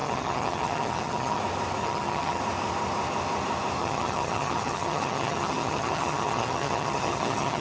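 Diesel-electric locomotive No. 4405 running at idle while standing at the platform: a steady low engine hum under a constant high whine.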